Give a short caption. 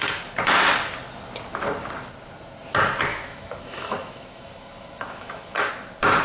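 Plastic LEGO bricks being handled and pressed together on a wooden table: a run of separate clicks and knocks.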